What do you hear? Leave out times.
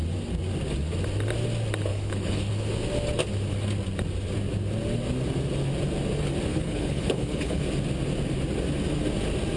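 Jeep Cherokee XJ engine running under load off-road, its revs rising and falling again and again.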